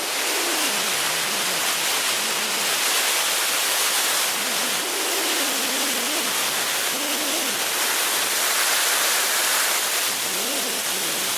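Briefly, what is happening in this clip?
Steady rushing of airflow over a glider's canopy, heard from inside the cockpit in flight.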